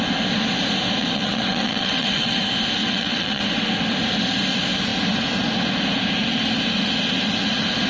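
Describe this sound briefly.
Boeing 777-300ER's GE90 turbofan engines running loud and steady, with a steady high whine over the broad noise.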